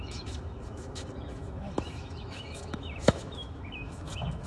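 Tennis rally on a hard court: four sharp pops of the ball being struck by rackets and bouncing, the loudest about three seconds in. Birds chirp in the background.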